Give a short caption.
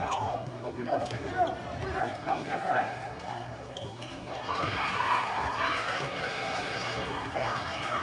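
Basketball game sounds on a hardwood gym floor: sneakers squeaking, a basketball bouncing, and voices calling out.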